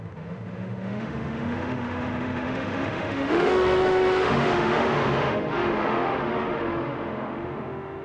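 Car engine revving hard in a burnout. Its pitch climbs in steps, then about three and a half seconds in it jumps to a loud, high-revving hold with a wide rushing noise, and it eases off toward the end.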